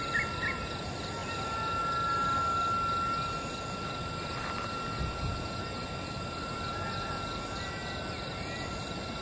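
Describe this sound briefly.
Outdoor night ambience: a steady high-pitched insect trill over a constant hiss.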